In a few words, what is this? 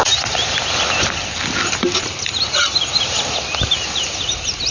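camping stove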